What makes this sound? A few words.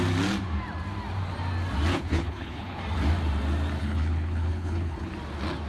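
monster truck engine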